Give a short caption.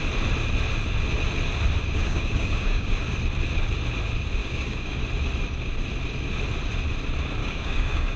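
Motorcycle riding along a country road, its engine running steadily under heavy wind rush on a helmet-mounted microphone.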